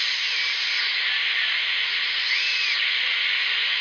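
Shortwave receiver audio from a modified Digitech AR1758 portable radio tuned near 7 MHz: steady hiss of band noise with a weak single-sideband amateur signal faintly showing through as a few wavering tones. The SSB is resolved by an external regenerative receiver oscillating nearby as the beat frequency oscillator.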